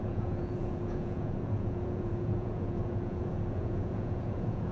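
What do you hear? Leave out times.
Icebreaker's engines running steadily, heard inside the passenger cabin: a constant hum over a low rumble, with a few sharp knocks as the ship makes its way through drift ice.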